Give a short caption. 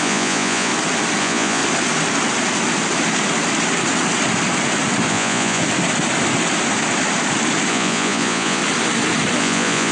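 Fast white water rushing and churning past a concrete wall, a steady loud, even rush of water.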